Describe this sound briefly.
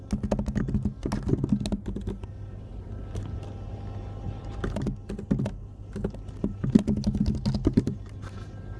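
Typing on a computer keyboard: quick runs of key clicks in bursts, broken by short pauses.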